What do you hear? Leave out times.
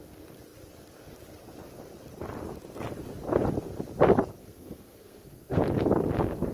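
Hooked tilapia thrashing and splashing at the water's surface in several short bursts.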